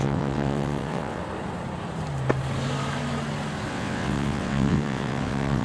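Steam locomotive working under load as it pulls a passenger train away: a steady rumble with a few held low tones, and one sharp click about two seconds in.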